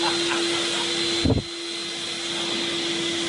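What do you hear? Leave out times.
Sirena System water-filtration vacuum cleaner running steadily: a constant motor whine over rushing air.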